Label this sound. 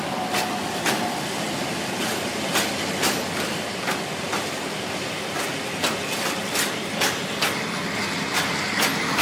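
freight train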